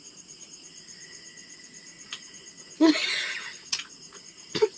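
Crickets chirping in a steady, fast, even high trill, with a brief clatter about three seconds in and a few sharp clicks near the end.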